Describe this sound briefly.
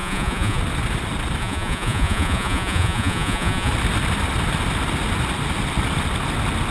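Wind rushing over the microphone of a moving camera, with a steady low rumble from the motion along the road.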